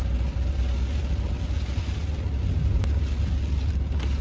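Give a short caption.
Typhoon wind and heavy rain battering a moving car, heard from inside the cabin.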